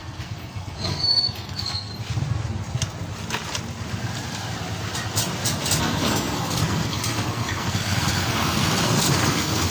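A steady low engine hum, with scattered light clicks and clinks of hand tools and metal parts as a motorcycle engine is worked on, more frequent in the second half.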